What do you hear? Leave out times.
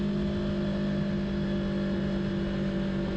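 Yamaha YZF-R3's parallel-twin engine running at a steady cruise under a rider, with wind rush.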